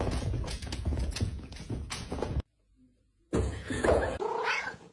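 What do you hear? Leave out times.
Domestic cats meowing.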